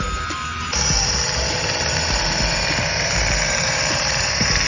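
Cyberdog gyroscopic toy's spinning flywheel whirring, still spinning after its motor is switched off. It starts as a steady thin whine, and about a second in it turns into a brighter, noisier whir that holds steady.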